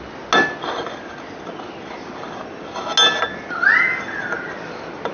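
Steel connecting rod with a phosphorus bronze bush clinking against the crank as it is worked round on the crank pin to check the fit, with two sharp ringing metal clinks, about half a second in and a little after 3 s. A short high squeak follows just before 4 s.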